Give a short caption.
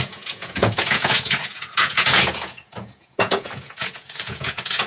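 Thin, delaminating plywood ceiling paneling and trim around an RV skylight being pulled and broken away by hand: irregular cracking, snapping and crinkling, with small pieces breaking off. The wood is water-damaged from a leaking roof.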